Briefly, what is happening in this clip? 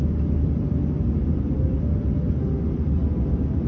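Jet airliner cabin noise: the steady low rumble of the engines and rushing air heard from a window seat.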